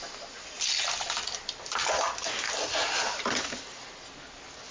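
Thick plaster-and-sand investment slurry poured from a metal pot into a plastic mold box, with the pot scraping and clinking through the pour. The sounds die away after about three and a half seconds.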